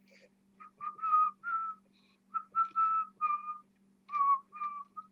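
A person whistling a short tune to himself: about a dozen brief notes that step up and down in pitch, starting about half a second in and stopping near the end.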